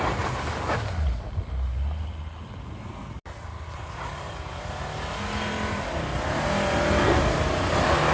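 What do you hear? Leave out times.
Volvo XC70 D4 AWD's five-cylinder diesel engine revving up and down as the car drives and drifts through deep snow.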